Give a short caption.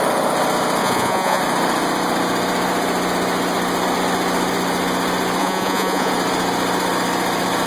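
Onan 12.5 kW generator's engine running steadily up close, loud and unbroken.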